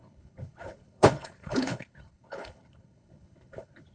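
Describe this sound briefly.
Scattered small clicks and taps of hands working with fishing tackle and a caught fish.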